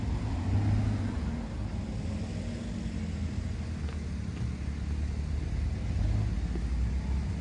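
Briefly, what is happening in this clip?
Street traffic.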